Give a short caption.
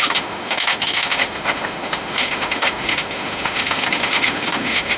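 Steel hand wrench clicking and clinking against bolts and the steel frame of a John Deere garden tractor as the bolts are worked: a run of irregular sharp metal clicks, some in quick bursts.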